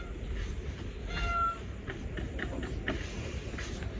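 A cat meowing faintly twice: a short high call at the start and another about one and a half seconds in. A few soft clicks follow.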